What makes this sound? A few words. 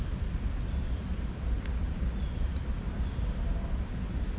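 compound bow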